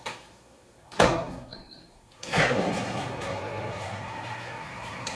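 Aesy-liften platform lift: its door shuts with a loud bang, a short faint beep follows, then about a second later the lift's drive starts with a sudden onset and runs with a steady hum as the platform moves.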